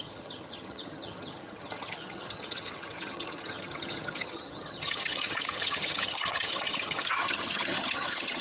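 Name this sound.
water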